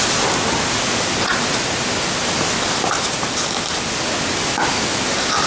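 A handful of light clicks and taps from a small plastic container and a silicone spatula knocking against a glass bowl, as gelatin is tipped in and stirred. The sharpest click comes near the end.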